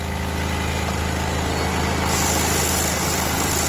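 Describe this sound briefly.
Pégas 21-inch scroll saw running with a sanding band clamped in place of the blade, a steady hum with many tones.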